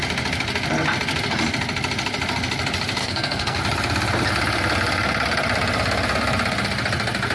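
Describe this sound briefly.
Farmtrac tractor's diesel engine running.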